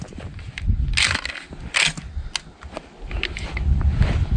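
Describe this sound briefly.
Shotgun being handled and its action worked.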